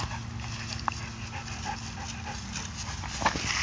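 Silver fox panting with its mouth open, with a sharp click just at the start.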